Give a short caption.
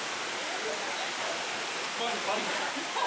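Small waterfall pouring into a rock pool: a steady, even rushing of falling water.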